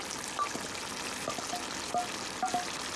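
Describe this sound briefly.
Squash and coconut milk simmering in a stainless steel pot with a steady hiss.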